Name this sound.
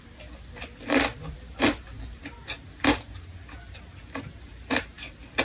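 chewing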